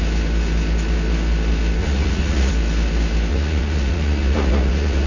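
Steady low hum and hiss of a room air conditioner running.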